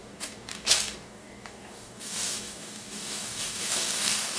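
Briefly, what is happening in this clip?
Rummaging in a refrigerator: a few light clicks and knocks.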